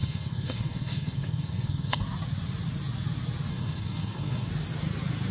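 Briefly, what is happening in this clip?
Steady high-pitched insect drone over a low steady rumble, with a few short sharp clicks.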